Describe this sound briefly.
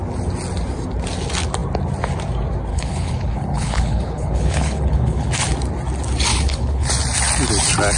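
Wind rumbling on a handheld microphone in woodland, with rustling and crackling of leaves, stems and undergrowth being brushed and stepped through.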